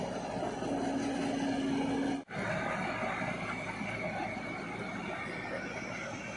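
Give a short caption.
JCB 140 tracked excavator's diesel engine running under work.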